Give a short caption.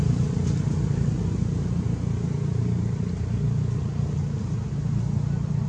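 Low, steady rumble of a motor vehicle engine, slowly fading away.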